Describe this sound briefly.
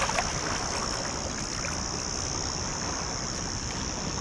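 A steady, high-pitched insect chorus over the noise of shallow water washing on sand.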